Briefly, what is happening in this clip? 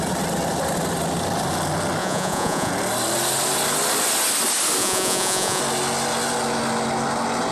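Two drag-racing cars' engines idling.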